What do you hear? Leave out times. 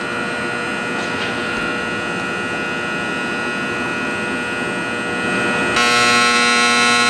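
A steady hum made of many held tones sounding together.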